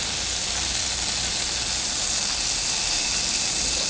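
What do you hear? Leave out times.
Whole doctor fish sizzling on a hot metal plate over a wood fire, a steady hiss that slowly fades, with a couple of faint clicks.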